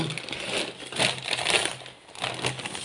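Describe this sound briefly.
Plastic packaging crinkling as a white plastic bag is pulled out of a torn poly mailer and handled, in irregular rustles.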